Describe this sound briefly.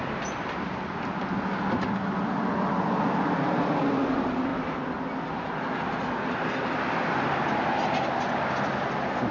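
Motor vehicle running: a steady engine and road noise whose engine note wavers slightly in pitch.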